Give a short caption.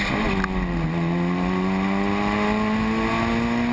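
Toyota MR2 Turbo's turbocharged four-cylinder engine under hard acceleration through the gears.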